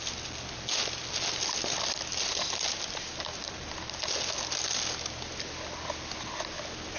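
Thin plastic shopping bag crinkling and rustling in irregular bursts as a cat moves and plays with a toy inside it, with a sharp crackle about half a second in and a quieter spell after the middle.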